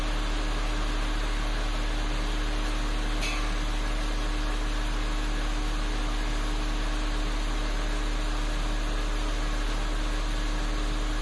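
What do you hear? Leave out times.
Diesel engine of heavy construction machinery running at a steady speed, a constant loud drone with a steady hum.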